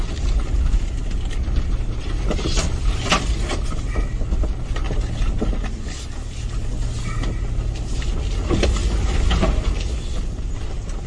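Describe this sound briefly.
Cabin noise of a Toyota FJ Cruiser crawling along a rough dirt forest track: a steady low rumble of engine and tyres, with occasional knocks and rattles over the bumps.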